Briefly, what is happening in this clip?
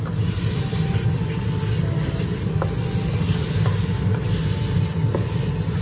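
Thick pineapple chilli sambal sizzling in a wok while a spatula stirs and scrapes through it, over a steady low rumble.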